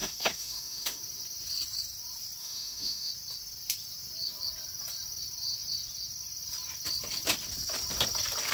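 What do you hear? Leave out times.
Insects chirring steadily in a high, rapidly pulsing trill, with scattered soft knocks and rustles of handling.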